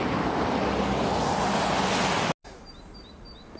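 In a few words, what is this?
street ambience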